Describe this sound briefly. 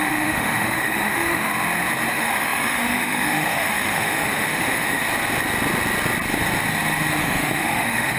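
SK modified race car's carbureted small-block V8 running hard at racing speed, heard up close from on board. Its pitch rises and falls gently as it is driven through the laps.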